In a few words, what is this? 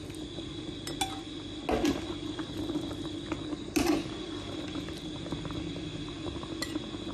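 dishes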